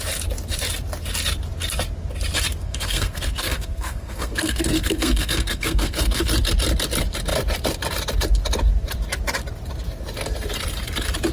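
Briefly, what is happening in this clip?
Sharpie marker drawn along the edge of Reflectix bubble-foil insulation: a run of quick, faint scratching and rubbing strokes, with the foil rustling now and then.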